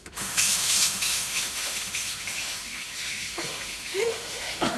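Kitchen tap running into a sink: a steady rush of water that starts about a third of a second in.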